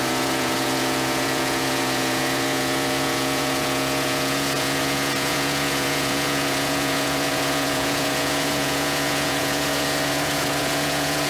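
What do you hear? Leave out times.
2014 Honda Grom's 125cc single-cylinder four-stroke engine running loud through a Yoshimura full exhaust system, heard right beside the muffler while riding at a steady speed.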